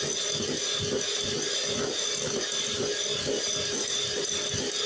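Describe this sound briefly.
Electric hand mixer running steadily, its beaters whipping a white cake mixture in a glass bowl, with a constant motor whine and quick repeated rattling as the beaters are moved around the bowl.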